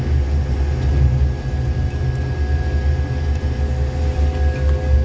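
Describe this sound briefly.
Jackson 6700 tamper's diesel engine running steadily as a deep rumble, with a steady whine on top, while the work head sweeps mud out of the tie cribs.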